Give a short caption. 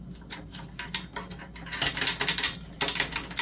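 Wrenches clicking and clinking against the rusty steel parts of an old bicycle as the rear derailleur and crank are unbolted.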